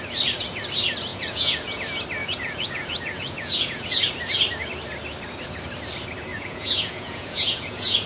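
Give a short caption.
Woodland ambience: a steady, high-pitched insect drone under repeated short, falling chirps.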